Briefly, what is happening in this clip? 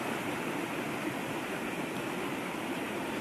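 Small mountain stream rushing steadily over rocks and stones in a narrow channel.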